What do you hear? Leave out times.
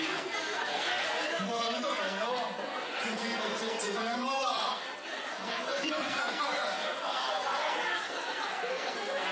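A man speaking into a handheld microphone in a large hall, with a crowd chattering underneath.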